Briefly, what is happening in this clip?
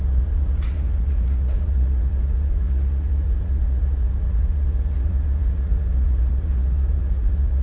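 A steady low rumble, with a few faint clicks and taps as a seatpost and saddle are handled and fitted into a road bike's frame.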